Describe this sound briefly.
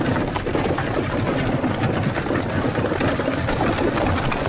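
Horse-drawn wooden wagon clattering and rattling along a dirt road, with the horses' hooves plodding: a steady, dense clatter of many small knocks.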